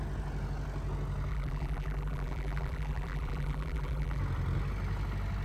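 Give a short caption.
Diesel engine of heavy earth-moving machinery running steadily at low revs.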